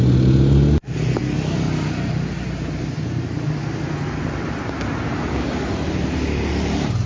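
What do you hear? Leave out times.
A vehicle engine accelerating, its pitch rising, from on board.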